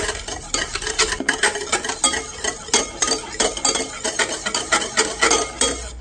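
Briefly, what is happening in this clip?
A metal wire whisk beating a thin batter in a glass bowl.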